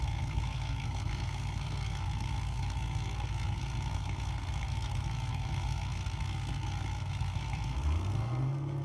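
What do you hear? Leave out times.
A car's burnout.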